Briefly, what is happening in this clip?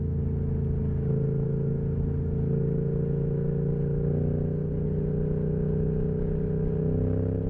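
Yamaha MT motorcycle engine running under way at road speed, with wind rush.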